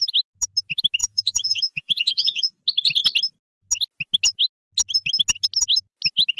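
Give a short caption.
European goldfinch singing.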